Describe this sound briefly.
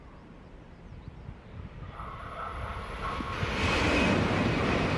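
N700-series Tokaido Shinkansen train approaching and passing through the station at speed without stopping.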